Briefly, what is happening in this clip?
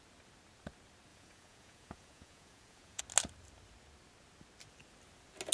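Sharp clicks and small clattering rattles.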